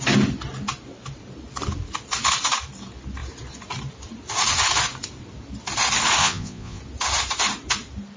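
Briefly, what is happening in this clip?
Plastic twisty puzzle cube turned by hand: short bursts of clicking and rattling as its layers are twisted, about a dozen turns with pauses between them.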